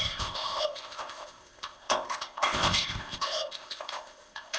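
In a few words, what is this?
recoil starter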